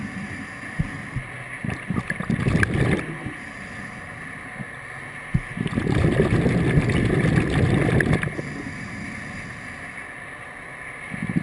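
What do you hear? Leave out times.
Scuba diver breathing through a regulator underwater.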